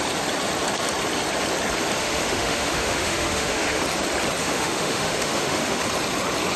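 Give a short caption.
Steady rush of flowing water, like a mountain creek.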